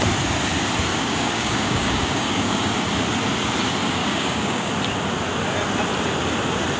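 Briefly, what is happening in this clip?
The Porali River in flood, its muddy water rushing past with a steady, even sound.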